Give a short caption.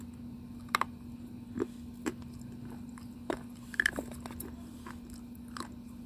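Close-mic chewing and crunching of a piece of white slate stone.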